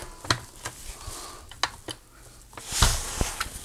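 Handling noise from a plastic desktop thermal label printer being turned over in the hands: a sharp click at the start and a few lighter clicks, then a rustle and two soft knocks about three seconds in.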